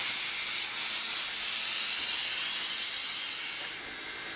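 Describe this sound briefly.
Rio Grande Southern No. 20, a steam locomotive, hissing steadily as it vents steam.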